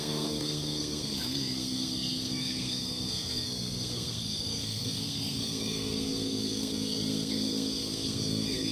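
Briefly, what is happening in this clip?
Dawn outdoor ambience.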